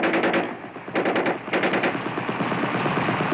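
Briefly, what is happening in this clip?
Machine-gun fire in long, rapid bursts, broken by a few short pauses.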